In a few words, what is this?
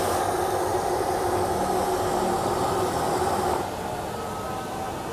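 background noise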